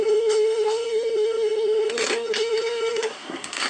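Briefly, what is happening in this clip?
Handset of an old rotary dial telephone clattering as it is picked up.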